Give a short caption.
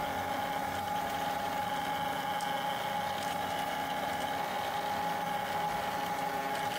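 Stepper motors of a small DIY egg plotter whining steadily as they turn a chicken egg and move a pencil across it, with a faint mechanical rattle. One steady tone holds throughout while fainter tones come and go.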